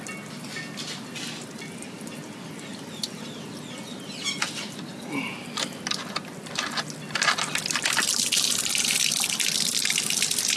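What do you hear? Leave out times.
Water pouring out of a Mako Pro Skiff's open transom drain and splashing onto concrete.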